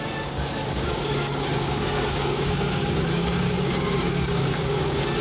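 A steady low mechanical hum, like a motor or engine running, over a faint even hiss.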